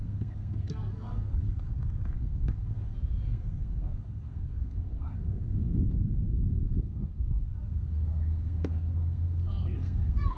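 Wind rumbling on the microphone over faint, distant voices of players and spectators on a baseball field, with a sharp knock about nine seconds in, around when the ball is put in play.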